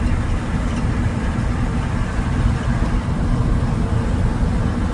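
Steady engine and road noise inside the cab of a truck driving on a highway, heaviest in the low end with a constant low hum.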